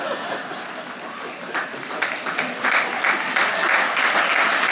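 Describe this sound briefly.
Large audience laughing at a joke, the laughter dying away.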